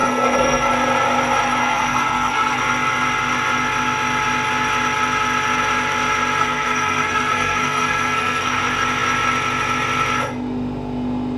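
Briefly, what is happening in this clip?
Power grinder grinding a flat edge onto the steel flange of a tractor wheel stud, a loud rasping whine.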